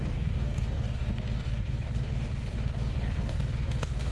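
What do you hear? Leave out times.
Off-road-modified Craftsman lawn tractor's engine running steadily at an even speed as it crawls over rough dirt, with a few brief knocks.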